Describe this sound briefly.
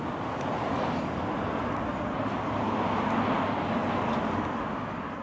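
A vehicle passing by.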